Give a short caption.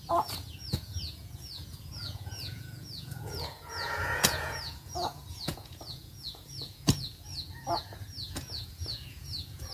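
Long steel digging bar being driven into the soil around a bougainvillea's trunk, cutting through its roots.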